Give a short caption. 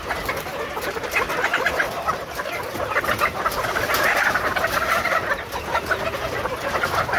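A cage house full of Arab laying pullets clucking and calling together in a steady chatter. Many small clicks and taps are mixed into the calls throughout.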